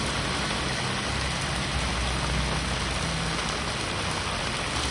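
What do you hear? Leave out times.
Steady rain falling on a wet paved street, an even hiss of drops.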